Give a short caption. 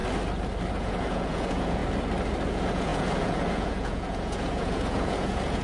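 Rain falling on a car's roof and windscreen, heard from inside the car.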